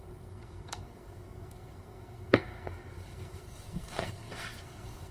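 Clicks and handling noise of a quarter-inch patch cable being plugged into a Mooer GE200 multi-effects pedal, with one sharp click about two and a half seconds in and a few softer ones near the end, over a low steady hum.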